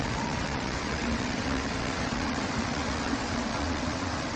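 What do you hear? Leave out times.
Montreal metro train running, heard from inside the car: a loud, steady rumble and rushing hiss.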